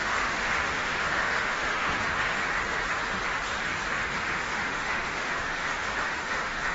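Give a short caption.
Theatre audience applauding a ballet dancer after her variation, a steady clapping that slowly dies down.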